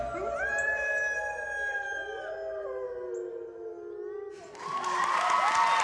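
Several wolf howls overlapping, each rising and then held, dying away about four and a half seconds in. Then audience applause and cheering breaks out.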